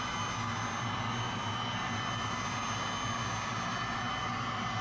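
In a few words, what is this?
heat gun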